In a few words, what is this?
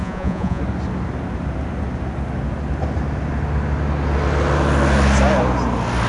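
engine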